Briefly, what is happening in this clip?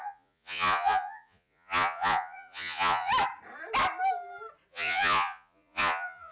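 Small black-and-tan dog barking at a toy newspaper held in front of it.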